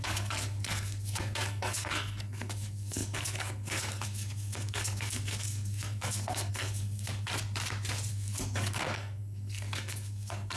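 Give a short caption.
A tarot deck being shuffled by hand: a long run of quick card clicks and flicks.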